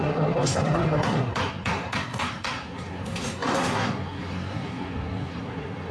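Rapid hammer taps, about five or six a second, as a Honda CG 125 motorcycle's handlebar is being set. The taps thin out about two and a half seconds in, with a last few strikes near four seconds, leaving a steady hum.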